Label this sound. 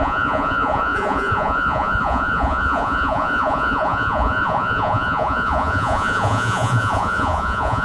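siren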